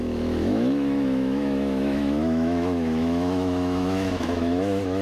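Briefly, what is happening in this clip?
A 2016 KTM 300 XC-W's single-cylinder two-stroke engine, with an aftermarket expansion-chamber pipe, revving under load on a muddy climb.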